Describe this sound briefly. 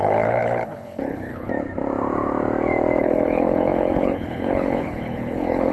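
Off-road motorcycle engines running and revving on a trail.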